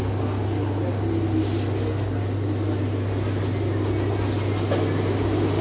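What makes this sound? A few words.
espresso machine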